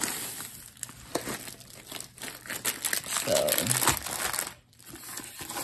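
Plastic packaging crinkling and rustling in irregular bursts as hands handle a rolled diamond-painting kit, its white plastic wrap and the clear plastic bag of drill packets.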